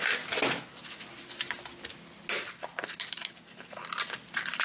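Small plastic lunchbox-shaped toy case being handled and opened: scattered plastic clicks and taps, the sharpest about two and a half seconds in.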